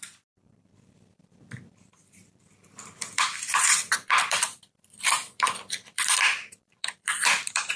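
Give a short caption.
A bar of Lux soap being unwrapped.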